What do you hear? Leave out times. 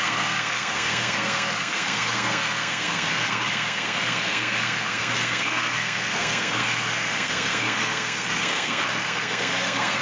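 Ramco 30 HP plastic granulator running, its three-blade rotor chopping white plastic pipe fed into the throat: a loud, steady machine sound with irregular crackle from the plastic being cut.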